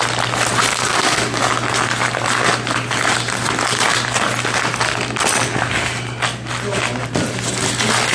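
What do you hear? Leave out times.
A shiny foil packaging bag crinkling and crackling as it is handled and opened, in irregular bursts.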